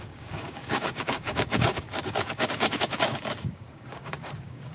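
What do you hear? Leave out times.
Hand-held garden saw cutting through the dry, fibrous old shields at the back of a large elkhorn fern.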